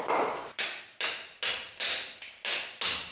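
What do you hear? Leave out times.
Restored German-pattern carpentry axe chopping into a piece of wood on a stump, as a cutting test.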